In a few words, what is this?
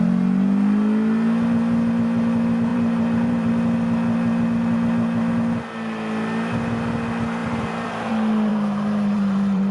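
car engine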